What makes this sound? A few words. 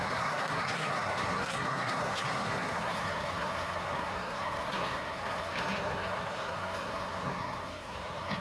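truck engine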